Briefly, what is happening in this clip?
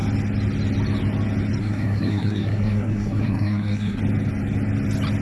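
A steady low mechanical hum with a constant pitch, like a running motor.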